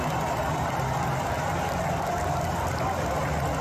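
Stadium crowd roaring in celebration of a goal, loud and unbroken.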